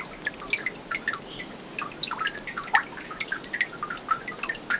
Lithuania, Jasonys, the last melting ice - the last melting ice
the last melting ice on the frozen streamlet